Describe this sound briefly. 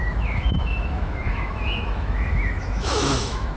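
Outdoor ambience under flowering trees.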